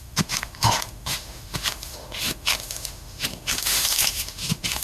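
A small hand digging tool chopping and scraping into stony soil around a wild bellflower root, with irregular crunches and sharp clicks as it hits stones and gravel, busiest about four seconds in.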